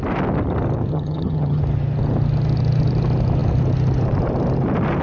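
Motorcycle engine running at cruising speed under the rider's camera, a steady low engine note that grows stronger about half a second in and eases slightly near the end, mixed with wind rushing over the microphone.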